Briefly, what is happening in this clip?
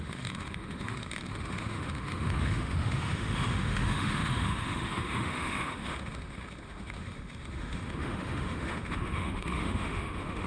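Wind buffeting a kitesurfing action camera's microphone over choppy water, a steady rushing noise that swells and eases.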